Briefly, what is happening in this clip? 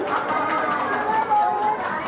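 A crowd chattering, with many voices talking over one another and a few high voices calling out.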